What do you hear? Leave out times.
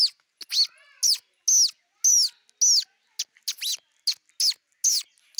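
A man imitating birdsong with his voice.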